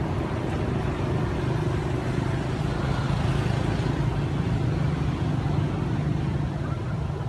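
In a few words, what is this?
vehicle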